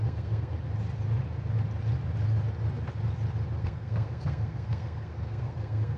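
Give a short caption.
Catamaran's diesel engines running at low revs in gear for manoeuvring, a steady low throb with an even pulse.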